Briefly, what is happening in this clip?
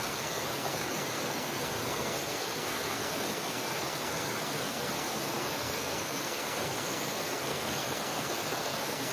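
Mountain stream running in a small cascade between boulders into a pool, a steady rush of water with no breaks.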